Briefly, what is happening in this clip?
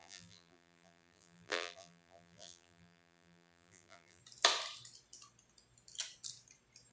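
Small retail packaging box being handled and opened by hand: scattered sharp crackles and taps from the box and its flap.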